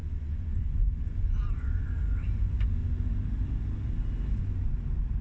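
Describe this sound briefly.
Steady low engine and road rumble heard from inside the cab of a moving vehicle.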